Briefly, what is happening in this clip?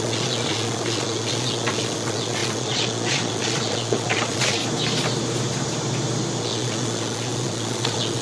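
Steady low hum under a constant high hiss.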